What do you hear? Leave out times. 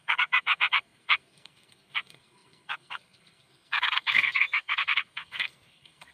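An animal's rapid chattering call.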